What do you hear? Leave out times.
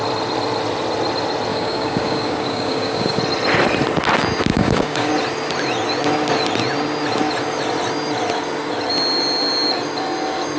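Mendel Max 2.0 3D printer running: a steady high whine and a lower hum from its stepper motors and fans.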